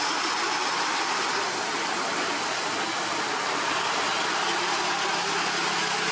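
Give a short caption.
Heavy diesel trucks labouring up a steep grade under load, with other traffic passing on the wet road.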